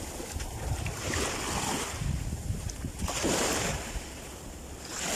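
Small waves lapping onto a sandy beach. Each wave washes up the sand with a soft rush, about every two seconds.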